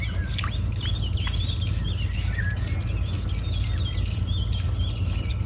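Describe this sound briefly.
Birds chirping and singing in scattered short calls over a faint, steady low rumble.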